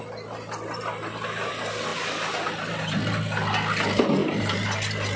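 Diesel engines of a tipping dump truck and a small Komatsu bulldozer running, with a broad rushing noise as the truck pulls forward away from its dumped load of soil. A steady low engine hum grows louder about two and a half seconds in.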